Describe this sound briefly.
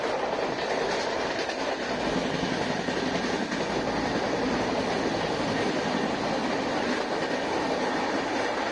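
Electric multiple-unit local train running, heard from inside a general passenger coach.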